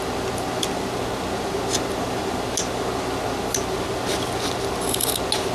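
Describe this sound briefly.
Small whittling knife cutting into a hand-held wooden figure.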